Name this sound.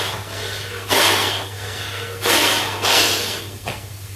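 breathing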